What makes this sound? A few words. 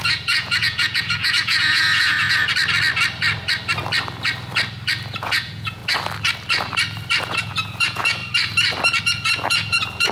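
guineafowl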